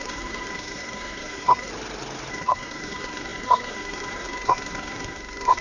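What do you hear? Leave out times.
Film-leader countdown effect: a steady film-projector whir and clatter.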